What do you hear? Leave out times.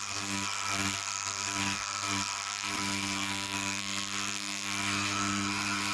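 A cartridge tattoo machine fitted with a small beveler needle cartridge runs at about 8 volts with a steady electric buzz as its tip works the leather. Its tone wavers.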